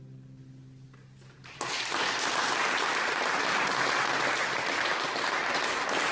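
The last strummed acoustic guitar chord rings out and fades; about one and a half seconds in, the audience breaks suddenly into applause that carries on steadily.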